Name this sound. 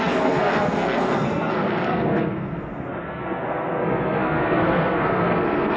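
fighter jet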